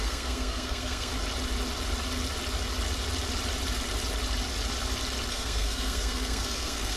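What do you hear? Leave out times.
Goat liver sizzling in oil in a pan, a steady sizzle with a low rumble underneath.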